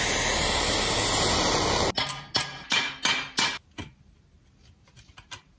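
Aerosol spray hissing steadily for about two seconds, then cutting off. Then five or six sharp metal knocks about a third of a second apart, as wrenches are worked on a rusted rod clamped in a bench vise.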